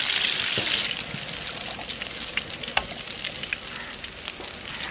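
Hot oil sizzling in a large wok as batter-coated chicken pieces deep-fry, a dense hiss with scattered crackles and pops. The hiss is loudest in the first second, then settles lower.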